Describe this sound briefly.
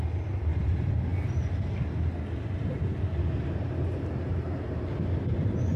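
Double-stack intermodal well cars rolling past: a steady low rumble of steel wheels on rail.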